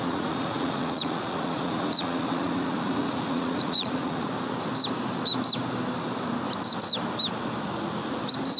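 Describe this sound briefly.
Bald eagles calling: short, high-pitched chirps that fall slightly in pitch, coming in scattered groups of two or three, over a steady background hiss.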